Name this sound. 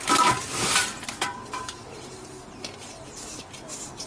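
plastic wrap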